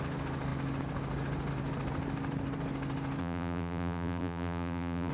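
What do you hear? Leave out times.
Motorboat engine running steadily at speed, a constant low drone over rushing water and wind noise.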